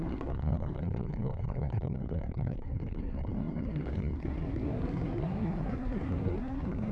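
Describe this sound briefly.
Flat track racing motorcycle engine heard up close on board, loud.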